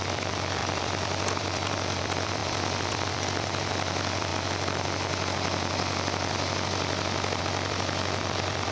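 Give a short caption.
Piper Cherokee Arrow's piston engine running steadily while the plane taxis, heard from inside the cabin: a constant low hum under an even hiss.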